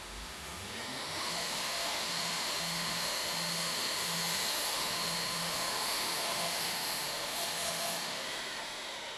Soundscapes > Urban
A circular saw on a building site, recorded from a second story window via Zoom H2n. The saw runs in short bursts, cutting up concrete, a small cement mixer runs in the background. The cutting stops occasionally, before continuing.